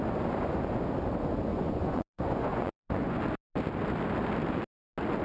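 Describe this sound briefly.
Wind rushing over the camera microphone during a descent under an open parachute canopy, a steady roar that cuts out to total silence briefly several times.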